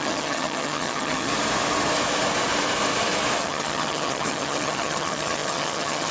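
A gas torch flame with a steady hiss, heating a steel rivet red-hot so it is ready for hot riveting.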